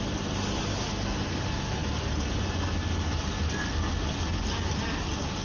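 Aquarium filtration running: a steady rush of moving water with a low hum underneath.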